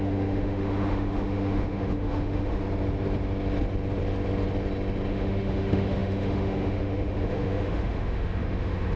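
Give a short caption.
Sport motorcycle's engine at a steady cruise, heard from the rider's seat with wind noise.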